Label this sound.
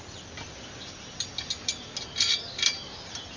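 bolt and nut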